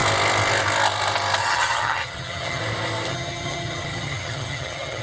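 Wood thickness planer with freshly sharpened blades running and cutting a board, a steady motor hum under a loud rasping cut. About two seconds in the cut ends and the machine runs on more quietly.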